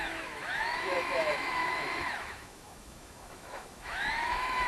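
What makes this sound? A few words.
singing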